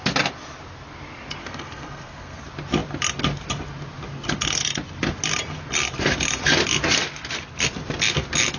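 Hand socket ratchet clicking in quick runs as it turns the power jet out of an Aisan two-barrel carburetor body. There is a single knock right at the start, and the clicking runs come about two and a half seconds in.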